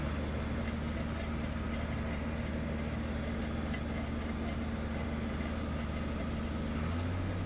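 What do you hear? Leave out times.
John Deere 4255 tractor's six-cylinder diesel engine running steadily at working speed, heard from inside the cab, with the PTO-driven John Deere 435 round baler running behind as it picks up hay to form a bale.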